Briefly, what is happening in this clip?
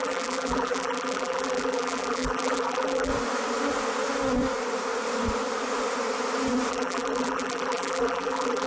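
Dense, steady buzzing of a honey bee swarm in flight, thousands of bees pouring out of and around the hive entrance as the colony swarms, with scattered soft low bumps.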